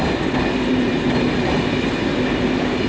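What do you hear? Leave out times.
SNCF BB 67400-class diesel locomotive hauling a rake of coaches away at low speed, its engine running steadily under load, with wheels clicking over rail joints and points.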